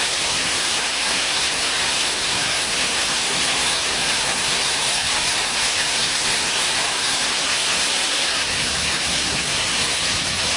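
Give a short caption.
Heavy thunderstorm downpour: steady, loud rain pouring on pavement and parked vehicles.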